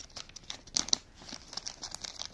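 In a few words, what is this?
plastic bag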